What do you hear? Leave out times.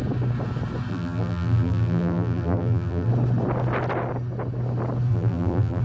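Claas Jaguar 870 self-propelled forage harvester chopping grass, with a Claas Axion tractor pulling a Kaweco silage wagon alongside. The engines make a steady low drone that draws nearer and grows a little louder.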